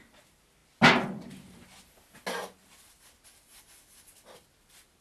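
A sharp knock about a second in that rings and fades over most of a second, followed by a shorter, softer knock a little over a second later, typical of a hard object set down or bumped while handling parts.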